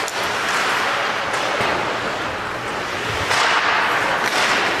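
Ice hockey play: skate blades scraping the ice in loud swells, with sharp clacks of sticks and puck.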